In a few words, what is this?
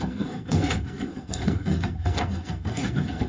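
hand plane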